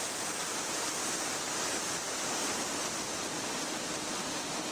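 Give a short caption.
Steady rushing wind noise on the onboard camera of a Bixler FPV plane in flight.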